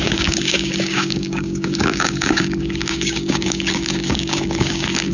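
Bubble wrap and plastic packaging crinkling and crackling in the hands, a dense run of small crackles, over a steady low hum.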